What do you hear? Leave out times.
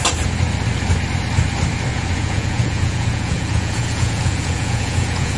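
Sawmill band saw running steadily while sawing a teak log, with a strong low hum from its drive.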